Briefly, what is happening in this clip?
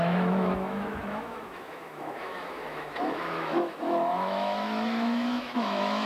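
Fiat Uno race car engine revving hard through a cone slalom, its pitch rising and falling again and again with gear changes and turns.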